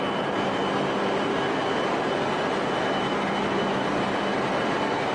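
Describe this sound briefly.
E5 series Shinkansen train moving slowly alongside the platform.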